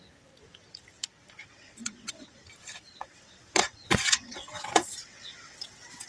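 Eating by hand from a steel bowl: fingers mixing wet rice, dal and saag, with scattered soft clicks and wet smacks. The sharpest come about four and five seconds in.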